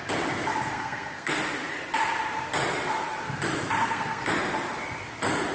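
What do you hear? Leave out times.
Table tennis rally.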